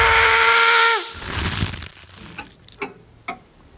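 A loud, steady, held note with a hiss over it, sounding for about a second and a half as the anger bursts out. It is followed, from about halfway through, by soft, even, clock-like ticks about twice a second.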